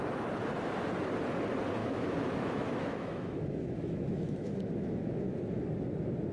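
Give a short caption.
Ocean surf breaking and washing up a beach in a steady rush, with wind on the microphone.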